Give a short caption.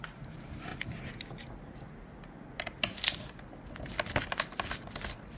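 Small screwdriver clicking and scraping on the tiny screws and metal mounting brackets of a laptop's LCD panel as the screws are backed out.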